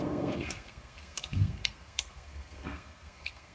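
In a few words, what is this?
cutting machine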